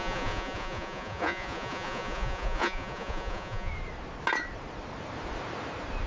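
Three sharp metallic clinks about a second and a half apart, the last one doubled, as a metal lid on a stone pedestal is lifted and dropped shut. Under them runs a steady background hiss.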